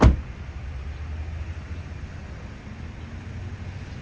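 A 2021 Porsche Macan's door shut once with a single sharp thump just after the start, followed by a steady low rumble of outdoor background noise.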